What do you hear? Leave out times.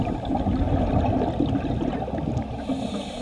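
Scuba regulator breathing underwater: a short hissing inhalation.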